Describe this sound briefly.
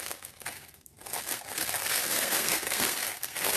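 Clear plastic packaging around a pack of reusable silicone storage bags crinkling and rattling as it is handled.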